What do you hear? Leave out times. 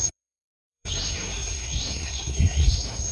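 Outdoor insect chorus.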